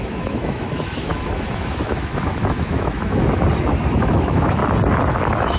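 Wind noise on the microphone, a steady low rumble, with people's voices in the background.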